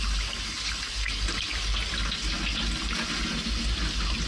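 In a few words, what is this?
water tap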